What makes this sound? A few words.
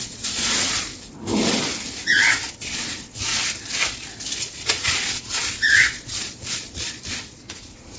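plastic bag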